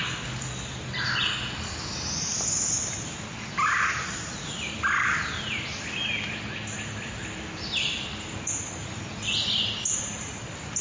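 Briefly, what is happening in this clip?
Several songbirds singing and calling, a busy mix of short chirps and quick down-slurred notes.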